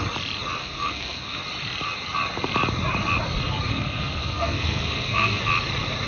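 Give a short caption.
A faint chorus of frogs calling, many short croaks repeating and overlapping at a few steady pitches.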